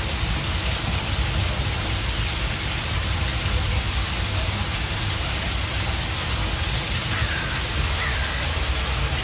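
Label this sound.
ambient noise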